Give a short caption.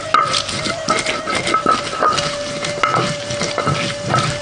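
A stone pestle grinding shallots and garlic on a flat stone grinding slab: a rough scraping, broken by irregular clicks and knocks where stone strikes stone. A steady tone runs underneath.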